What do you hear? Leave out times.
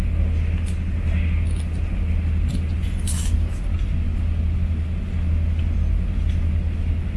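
Passenger train running at speed, heard from inside the carriage: a steady low rumble with a few faint clicks.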